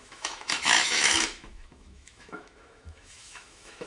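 Handling noise as a fabric shooting bag is pushed and fitted onto a rail on a wooden two-by-four. A loud scraping rub comes about a second in, then quieter fumbling with a couple of light knocks.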